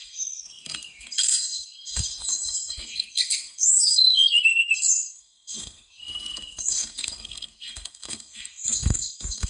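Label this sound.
flycatcher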